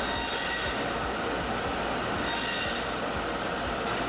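Poultry processing machinery running loudly, a dense mechanical clatter with a high squeal that swells at the start and again about two and a half seconds in.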